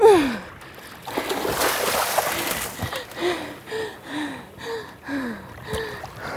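Hooked blacktip shark splashing and churning the water at the side of a boat for about two seconds. A falling pitched cry comes near the start, and a string of short pitched vocal sounds follows, about two a second.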